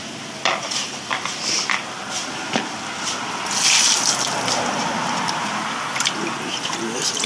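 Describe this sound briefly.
Fresh water splashing in and out of an open camera water housing as it is rinsed and emptied into a plastic tub, in three short spells, with clicks and knocks from the housing being handled.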